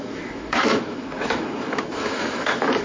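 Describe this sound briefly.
Knocks and rattles of a computer motherboard being handled and shifted around on a workbench. They come in several short clusters of clicks.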